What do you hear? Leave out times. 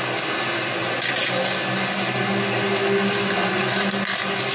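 Paracord being handled on a cutting mat.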